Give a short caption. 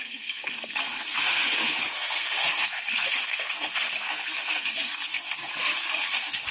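Water running from a hose pipe and splashing as clothes are rinsed under it and dunked in a bucket of water.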